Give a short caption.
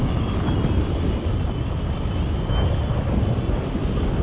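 Airflow buffeting the microphone of a camera on a paraglider pilot's harness in flight.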